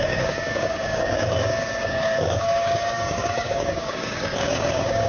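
Electric hand mixer running steadily with a constant whine, its beaters working flour into a stiff cookie dough. There are a couple of brief louder knocks, one midway and one near the end.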